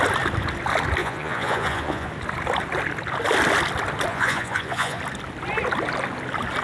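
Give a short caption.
Seawater sloshing and splashing as someone wades through the shallows: irregular splashes over a steady wash of small waves.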